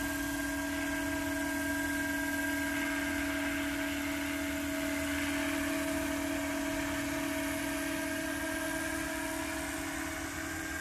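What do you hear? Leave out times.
Radio-controlled scale Bell 429 helicopter in slow flight.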